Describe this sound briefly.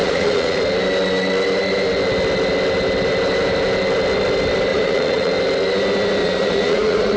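An RC model airplane's motor and propeller, heard up close from the plane itself, running steadily in flight. It is a loud, high-pitched drone whose pitch wavers slightly, with wind rumbling on the microphone underneath.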